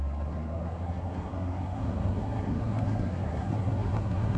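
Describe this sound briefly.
Caterpillar C13 diesel engine of a 2007 MCI D4500CL coach heard from on board, running steadily.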